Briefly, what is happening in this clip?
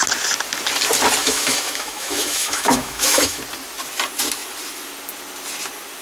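Scattered clicks, knocks and rustling from someone climbing into a tractor cab and moving about among its fittings and controls, with no engine running.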